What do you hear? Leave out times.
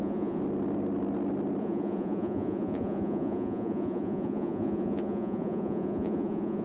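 Boat engine running steadily under way, a loud constant drone, with a few faint ticks now and then.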